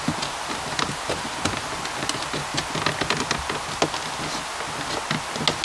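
Fingers working a plastic-bodied AEM gauge into its eyeball-vent housing on the dashboard: scattered light taps and scrapes, a sharper click about three and a half seconds in, then two loud sharp clicks close together near the end as the gauge seats in the housing.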